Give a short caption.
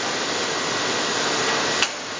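Tile edge-rounding machine running with its blower fan: a steady, loud hiss over a low hum.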